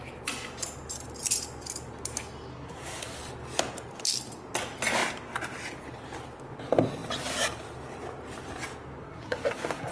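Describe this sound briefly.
A cardboard shipping box being opened and handled by hand: cardboard rubbing and scraping, with many sharp clicks and crinkles in irregular spurts as flaps are folded back and the boxed phone is worked out of its cardboard tray.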